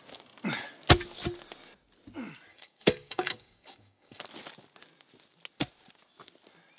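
Footsteps through brush and fallen branches, with several sharp wooden knocks and cracks from logs and sticks, the loudest about a second in.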